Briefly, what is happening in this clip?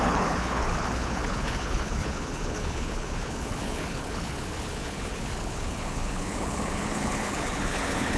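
A car passing close by.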